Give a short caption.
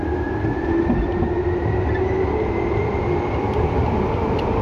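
Tokyu 8500 series electric train running, its Hitachi and Toyo traction motors whining loudly.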